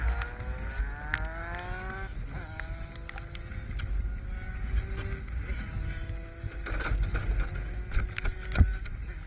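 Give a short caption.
Wind buffeting an onboard camera microphone, with knocks and rustles as the camera is handled.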